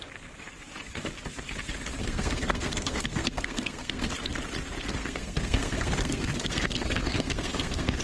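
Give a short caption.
Nukeproof Dissent 290RS downhill mountain bike descending a rocky trail: tyres rolling over loose rock and shale and the bike rattling, with many small knocks over a steady rumble.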